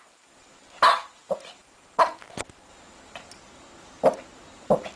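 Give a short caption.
Six-month-old Shih Tzu puppy barking in play.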